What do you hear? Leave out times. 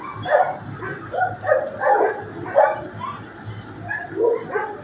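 Shelter dogs barking in the kennels.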